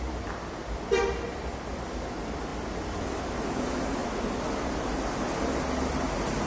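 A Hino RK8 coach's diesel engine running low and steady as the bus pulls away, with one short horn toot about a second in.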